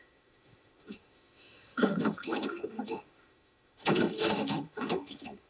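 Light metallic knocks and rattles of a meat band saw's hinged metal cover being lifted and handled while the saw is switched off, in two short clusters after a couple of quiet seconds.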